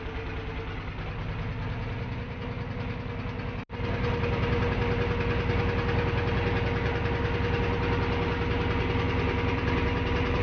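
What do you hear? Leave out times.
Wooden lake boat's engine running steadily under way, with a fast even pulse.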